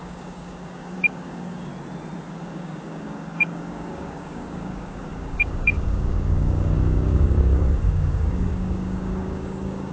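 Radio-control transmitter beeping briefly four times, the last two as a quick pair, over a steady low hum. A low rumble swells about halfway through and then fades.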